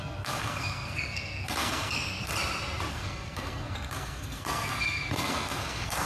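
Badminton rally: sharp racket-on-shuttlecock hits roughly every second, with short high squeaks from players' shoes on the court mat between them.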